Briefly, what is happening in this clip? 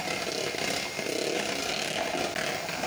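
Electric hand mixer running steadily, its twin beaters whipping cream in a plastic bowl toward stiff peaks.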